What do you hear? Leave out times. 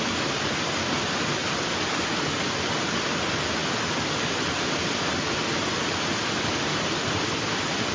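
Waterfall pouring steadily: an even, unbroken sound of falling water that does not change.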